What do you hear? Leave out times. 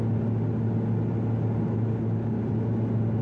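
Cabin noise of a Pilatus PC-12 climbing after takeoff: its single Pratt & Whitney Canada PT6A turboprop engine and propeller make a loud, steady drone with a deep, even hum.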